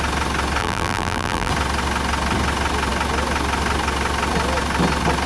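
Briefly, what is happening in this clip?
Land Rover Defender 90 challenge truck's engine idling steadily.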